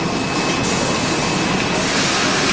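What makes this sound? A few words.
pocket welting machine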